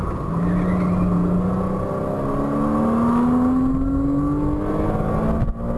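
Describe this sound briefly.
Porsche Cayman 987.2's 2.9-litre flat-six heard from inside the cabin, pulling hard up a winding road: the revs climb in several long rises and drop back between them as the driver lifts or shifts, over steady road noise.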